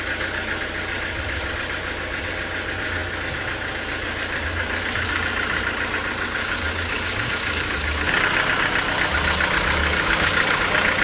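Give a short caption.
Sawmill's belt-driven diesel engine running steadily.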